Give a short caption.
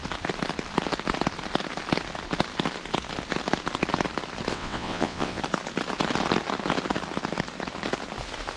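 Rain falling on a tarpaulin stretched over a hammock, heard from underneath: a steady dense hiss made of many small, sharp drop hits.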